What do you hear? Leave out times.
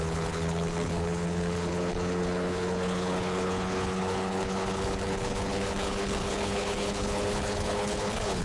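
Suzuki Shogun four-stroke motorcycle engine running hard at high revs on a top-speed run.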